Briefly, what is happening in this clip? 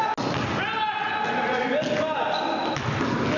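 Live sound of a basketball game on a hardwood gym floor: the ball bouncing, sneakers squeaking, and players' voices calling out.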